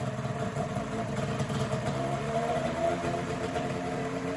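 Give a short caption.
Polaris 440 Supersport snowmobile's two-stroke engine running loud through an exhaust pipe whose baffle has burned out.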